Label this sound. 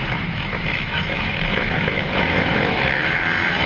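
motorcycle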